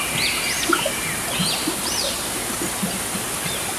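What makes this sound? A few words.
bird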